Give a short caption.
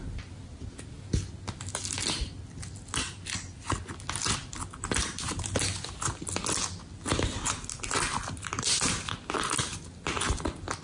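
Glossy slime being peeled out of a plastic tray, stretched and pressed by hand.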